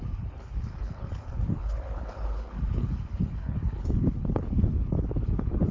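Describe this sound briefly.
Wind buffeting an outdoor microphone.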